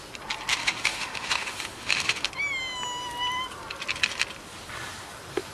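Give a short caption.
Cats meowing.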